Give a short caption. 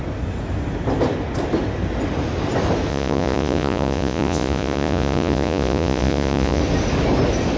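Diesel multiple unit running past close by: steady rumble of its engines and wheels on the rails.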